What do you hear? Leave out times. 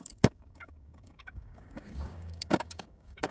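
Scattered clicks and knocks of a ratchet, sockets and plastic intake parts being handled at an engine bay.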